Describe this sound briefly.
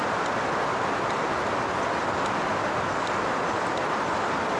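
Steady rushing of river water over rapids, an even, unbroken noise with no change in level, with a few faint ticks on top.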